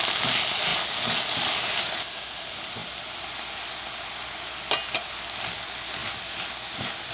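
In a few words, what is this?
frying food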